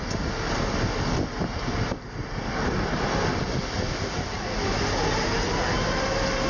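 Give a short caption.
Steady loud rumbling rush of wind and churning sea water heard from a ship's deck, with the rumble of the ship's machinery underneath.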